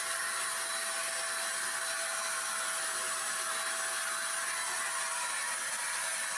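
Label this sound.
paint sprayer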